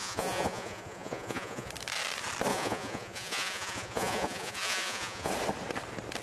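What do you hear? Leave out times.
A 25-shot, 200-gram consumer fireworks cake firing its shots in sequence.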